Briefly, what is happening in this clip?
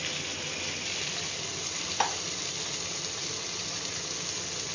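Chopped jackfruit frying in hot oil in a metal kadai: a steady sizzle. A spoon stirs the pieces, with a few sharp clicks of the spoon against the pan.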